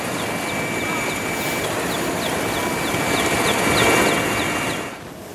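Outdoor field-recording noise, a steady rush, with a run of short high chirps repeating about three times a second through the middle. It drops away suddenly about four and a half seconds in.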